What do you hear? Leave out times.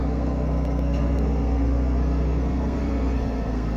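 Heavy truck loaded with sand, its engine running steadily as it pulls slowly up a dirt road.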